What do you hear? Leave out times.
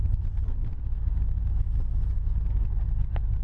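Pickup truck's engine and tyres heard from inside the cab while driving slowly on a gravel road.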